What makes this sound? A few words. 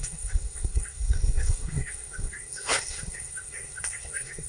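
bird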